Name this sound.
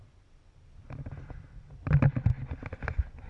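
wooden boat hull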